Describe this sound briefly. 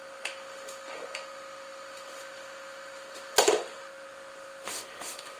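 Metal chips being brushed off a milling-machine vise and its parallels with a small brush: soft scrapes and a few light knocks.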